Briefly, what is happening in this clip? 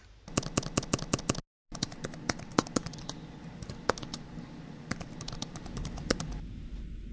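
Typing on a laptop keyboard.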